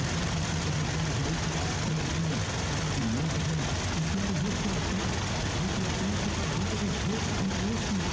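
Diesel engines of several Massey Ferguson 4275 tractors running together, loud and unbroken, their pitch wavering up and down as the engines rev a little.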